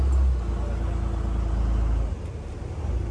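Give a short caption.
Fishing boat's engine running under way, a low hum over rushing wind and water noise.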